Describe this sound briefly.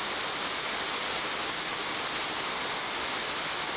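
Heavy rain pouring down.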